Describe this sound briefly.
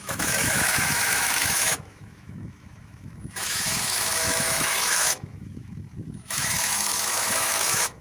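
Wheel loader's engine running with a steady low rumble.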